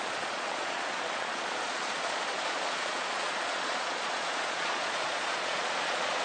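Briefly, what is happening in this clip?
Ocean surf breaking and washing up over a sandy beach: a steady rushing hiss.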